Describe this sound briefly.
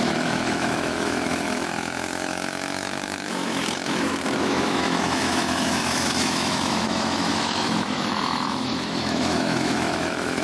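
Go-kart engine running hard as the kart laps a small dirt oval.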